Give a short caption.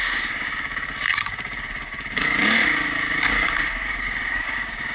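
Vehicle engine running on the move over a snowy road, its note rising and falling with the throttle over steady road and wind noise.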